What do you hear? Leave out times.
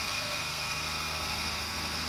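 Power drill running steadily, its twist bit boring a hole into the Nissan Pathfinder's front guard through a paper snorkel template.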